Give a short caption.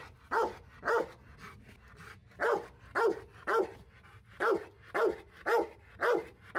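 Rottweiler barking over and over.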